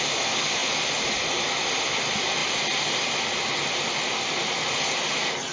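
A steady, even hiss that does not change.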